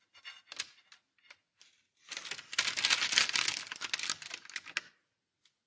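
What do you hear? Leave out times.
Baking parchment crinkling and rustling as it is handled and pressed into a steel serving dish, in three long spells with lighter crackles between.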